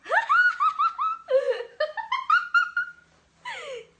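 A woman's high-pitched giggling in two runs of quick short notes, ending with a brief falling cry.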